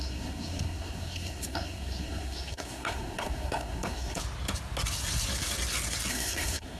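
Light knife cuts through green bananas, about one a second. Then a wooden pestle pounds in a clay mortar, about five sharp knocks roughly a third of a second apart. A steady hiss follows for nearly two seconds and cuts off near the end.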